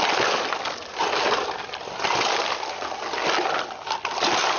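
Homemade plastic-bottle shakers shaken together by a group of children, a rattling swish in a steady beat of about one shake a second.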